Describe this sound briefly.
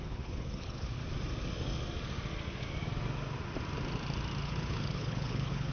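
Motor scooter engine running as it is ridden through city traffic.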